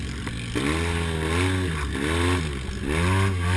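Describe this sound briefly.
Polaris RZR S 800's twin-cylinder engine, heard from the cockpit, running hard under racing load. Its pitch dips and climbs back again and again as the throttle is lifted and reapplied, between long stretches held steady at high revs.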